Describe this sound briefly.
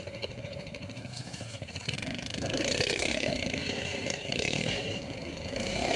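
Several ATV (quad bike) engines running, with two louder swells where the pitch rises and falls as quads rev and pass close by.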